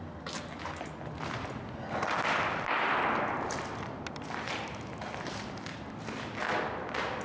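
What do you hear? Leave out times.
Footsteps at an irregular walking pace.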